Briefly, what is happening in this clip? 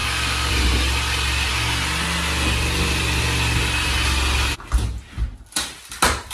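Corded power tool running steadily as it cuts into the top of a door frame.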